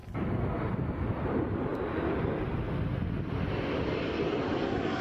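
Fixed-wing military aircraft flying overhead, its engine noise starting abruptly and growing steadily louder as it approaches.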